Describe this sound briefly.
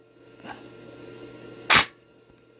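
Tokyo Marui Next Gen Recoil Shock airsoft gearbox with a Gate Titan control board, dry-fired on the bench in semi.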